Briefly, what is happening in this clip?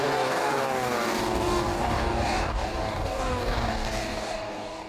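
Propeller engines of large-scale radio-controlled WWII fighter models flying past overhead.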